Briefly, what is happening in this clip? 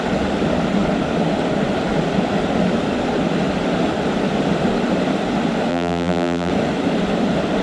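Steady rush of flowing water from a mountain stream and its small cascade.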